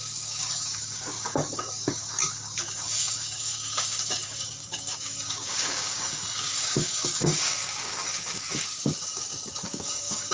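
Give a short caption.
Gram-flour batter being mixed with water by hand in a steel plate: wet stirring and slapping, with scattered sharp clicks against the metal.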